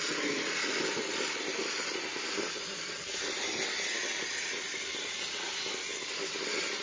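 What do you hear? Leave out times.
Handheld steam cleaner jetting steam through the fins of an air conditioner's evaporator coil: a steady, continuous hiss.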